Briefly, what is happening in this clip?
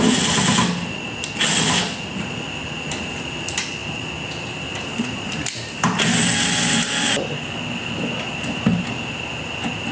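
Cordless drill-driver running in three bursts as it drives screws into a microwave oven's sheet-metal chassis.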